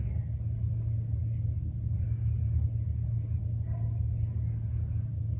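Steady low hum of room background noise.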